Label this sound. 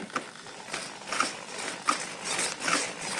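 servo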